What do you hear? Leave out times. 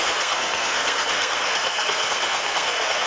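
Kaman K-1200 K-MAX helicopter running on the ground, its intermeshing twin rotors making a rapid, steady chopping beat over the noise of its turbine.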